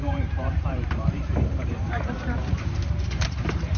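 Indistinct voices of players and spectators calling across a soccer field, over a steady low rumble, with a couple of sharp taps near the end.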